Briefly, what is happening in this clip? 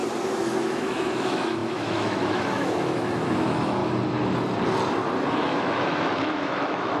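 A pack of stock race trucks running together, their engines a loud, continuous drone whose pitch rises and falls as the field circles the track.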